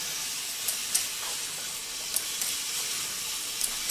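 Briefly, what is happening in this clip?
Syrup bottle filling and capping machine running.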